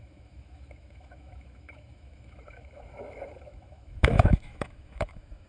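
Muffled underwater pool sound heard through a GoPro's waterproof housing: a low steady wash of water, then a loud burst of splashing and knocks about four seconds in, followed by two sharp knocks, as a swimmer reaches and handles the camera.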